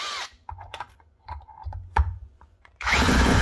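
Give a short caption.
Clicks, handling noises and a short whir.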